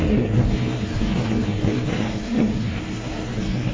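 Windstorm gusts buffeting the microphone in a steady low rumble, with wind-driven rain.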